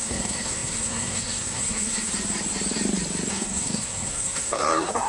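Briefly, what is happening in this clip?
Leopards growling during mating: a low, steady growl.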